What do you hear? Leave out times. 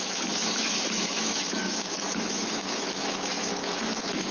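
Hot oil sizzling steadily as dried red chillies, curry leaves and cumin seeds fry in a non-stick pan, stirred with a spatula, with a few light ticks of the spatula against the pan.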